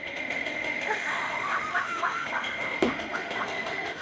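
A chainsaw running, heard through a phone's small speaker, with voices in the recording and a sharp knock about three seconds in.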